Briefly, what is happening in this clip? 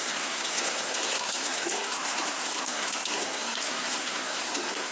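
Steady rain falling on wet pavement, cars and puddles.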